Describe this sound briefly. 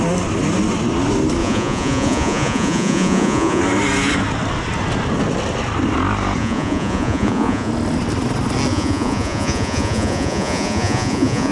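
Several enduro dirt-bike engines revving and running together, with many overlapping pitches rising and falling.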